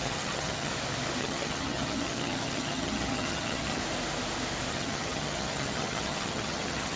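Waterfall pouring into a pool: a steady, even rush of water. A faint low humming tone rises above it from about one and a half seconds in and fades out before the halfway mark.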